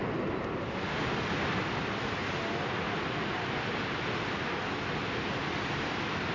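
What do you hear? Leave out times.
Steady rushing of the Niagara River's whitewater below and above the falls.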